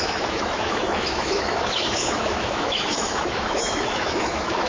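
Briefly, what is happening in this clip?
Steady running water with birds chirping over it, many short high calls through most of the stretch.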